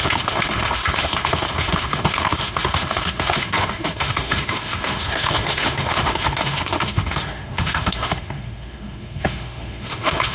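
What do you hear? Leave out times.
Glue-and-activator slime, still runny, being stirred in a bowl: rapid wet clicking and squelching.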